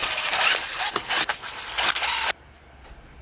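Hand ratchet clicking rapidly as it tightens the bolts on a motorcycle's aluminium engine side case. The clicking stops suddenly about two-thirds of the way through.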